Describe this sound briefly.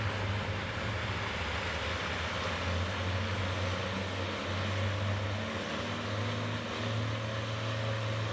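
Farmall H tractor's four-cylinder engine running steadily under load as it pulls a weight-transfer sled down the track, its pitch wavering only slightly.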